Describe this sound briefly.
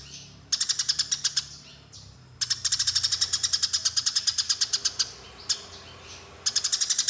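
Eurasian tree sparrow singing its fast rolling 'fighting' chatter.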